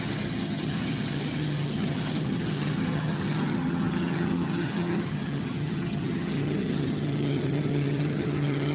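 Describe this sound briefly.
Several rear-wheel-drive race cars' engines running and revving together on an ice track. Their pitches overlap and rise and fall as the drivers work the throttle through the corners.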